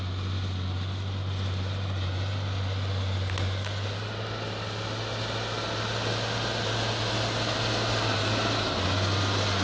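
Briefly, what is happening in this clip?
Farm tractor's diesel engine running steadily under load while pulling a two-furrow plough through the soil.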